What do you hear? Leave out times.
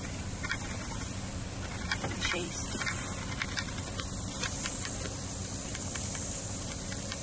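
A high-pitched, continuous insect chorus, with scattered faint clicks over it.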